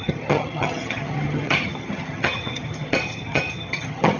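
A butcher's large cleaver striking beef on a wooden stump chopping block: about seven sharp, irregularly spaced chops, several with a brief metallic ring from the blade.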